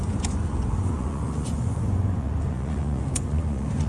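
Steady low rumble of a running vehicle engine, with a few sharp clicks and taps from a plastic additive bottle and a fuel pump nozzle being handled.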